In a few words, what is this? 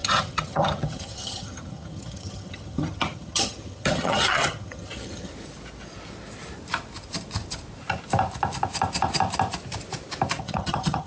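spray bottle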